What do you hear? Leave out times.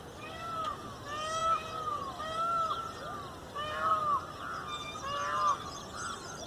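Birds calling: many short calls that rise and fall in pitch, overlapping and repeating throughout, with fainter high chirps behind them.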